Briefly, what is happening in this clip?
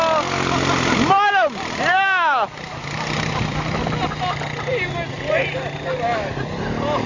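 Small off-road vehicle engine running steadily.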